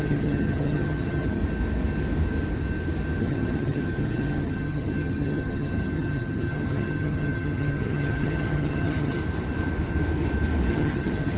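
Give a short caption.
Union Pacific freight train passing at speed over a grade crossing: a loud, steady rumble of wheels on the rails as the cars roll by, with a thin steady high tone over it.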